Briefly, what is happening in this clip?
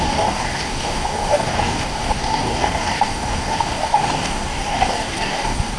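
Double-bladed kayak paddle dipping into the water stroke after stroke beside a plastic sit-on-top kayak, with many small splashes and trickles.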